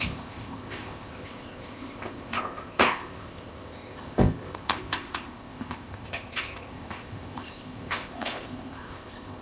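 Buffet-room clatter: scattered clinks and knocks of dishes, serving tongs and cutlery over a steady background hum, with a louder clack about three seconds in and another about four and a half seconds in. Faint voices of other diners sit underneath.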